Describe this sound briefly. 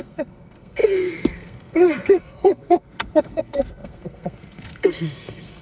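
A person's voice talking quickly in short syllables, words the recogniser did not catch.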